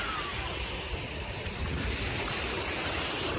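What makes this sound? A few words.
ocean waves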